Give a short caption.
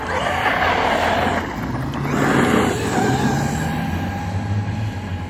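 Traxxas X-Maxx electric RC monster truck running, its brushless motor whining and its Pro-Line MX43 tyres on tarmac and grass, with several loud surges as it accelerates.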